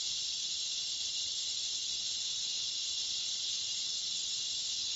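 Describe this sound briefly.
Steam hissing steadily from an aluminium pressure cooker's valve, slowly getting a little quieter.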